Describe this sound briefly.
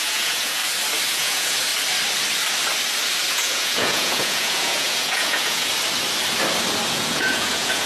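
Polish kielbasa sausages frying on a large round steel pan, a steady sizzling hiss with occasional short clicks of metal tongs against the pan.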